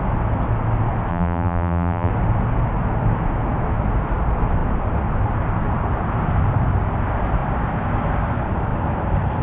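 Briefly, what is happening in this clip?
Steady outdoor background noise.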